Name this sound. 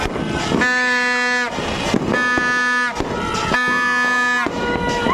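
horn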